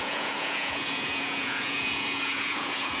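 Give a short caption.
Handheld electric air blower running steadily at full speed: a loud rush of air over a steady motor whine.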